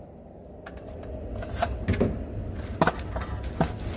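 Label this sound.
rifle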